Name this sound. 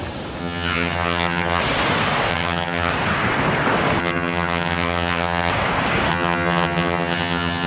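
ocean waves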